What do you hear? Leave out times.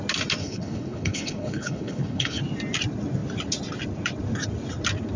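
Metal spoon scraping and clicking against a foil meal tray in irregular short strokes.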